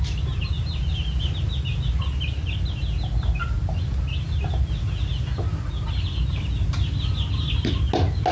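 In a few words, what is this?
hammer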